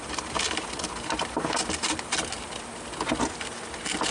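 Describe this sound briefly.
Hands pressing the Velcro-backed plate system into a nylon M1955 flak vest.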